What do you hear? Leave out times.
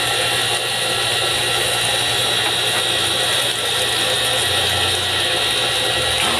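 Oil sizzling steadily in a steel frying pan of chicken and onion, frying over a wood fire, with a steady low hum underneath.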